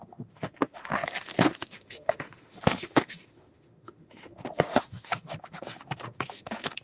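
A cardboard trading-card hobby box being handled and its hinged lid opened by hand: crackling, rustling and scraping with many sharp clicks, easing off briefly about halfway through.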